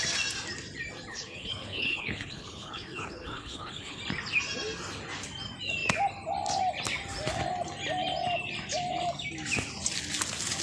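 Songbirds chirping and calling, with many short high chirps and whistles, and a run of about six short, evenly spaced lower calls a little past halfway.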